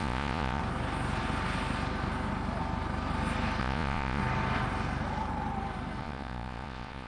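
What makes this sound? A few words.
helicopter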